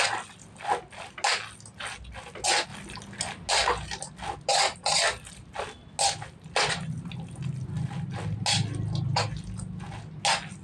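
Metal spoon scraping and clinking against a wok as a panful of mie tek-tek noodles is stirred and tossed, in irregular strokes about twice a second.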